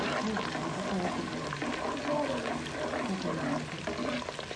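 A metal ladle stirring chopped onions frying in oil in an aluminium pot, with a few sharp clicks of the ladle against the pot over a steady sizzle.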